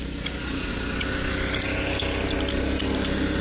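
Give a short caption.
A motor vehicle's engine running and growing steadily louder, as if approaching, with a few sharp clicks over it.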